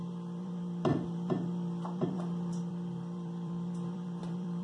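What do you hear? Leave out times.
Steady electrical mains hum throughout, with a few light clicks and knocks from kitchen utensils and dishes.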